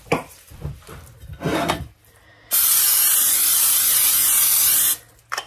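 Aerosol can of cooking spray sprayed into a baking pan: one steady hiss about two and a half seconds long, starting about halfway through and cutting off sharply. A few light knocks and clicks come before it.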